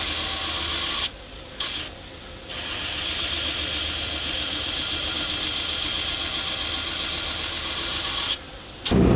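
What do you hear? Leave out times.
Angle grinder with an abrasive cut-off wheel cutting through steel bar stock.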